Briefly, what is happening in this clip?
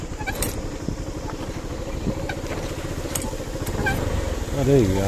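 A motorcycle engine running at low speed as it rides over a rutted dirt track, with scattered clicks and rattles from the bike.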